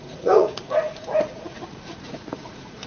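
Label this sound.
puppy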